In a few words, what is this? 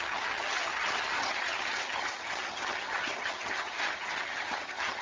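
applause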